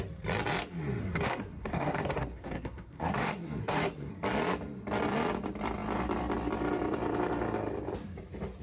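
Liberty Walk Super Silhouette S15 Silvia race car's four-rotor rotary engine being blipped: the revs rise and fall sharply several times in the first half, then it runs at a lower, steadier pitch as the car moves off.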